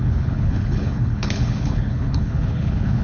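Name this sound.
embroidery thread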